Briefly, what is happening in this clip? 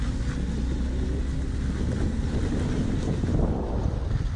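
Car driving, heard from inside the cabin: a steady low engine drone with road and wind noise.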